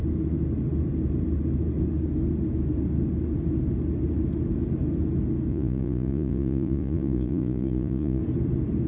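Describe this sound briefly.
Steady low rumble of a Boeing 737-800's CFM56-7B jet engines and airflow heard inside the passenger cabin during the climb after takeoff.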